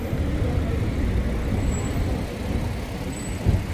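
Steady low rumble of city road traffic, with a short thump near the end.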